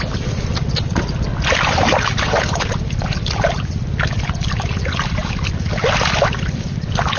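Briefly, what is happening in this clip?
Hands splashing and squelching in a shallow muddy puddle while groping through the mud for fish: irregular small splashes and sloshes.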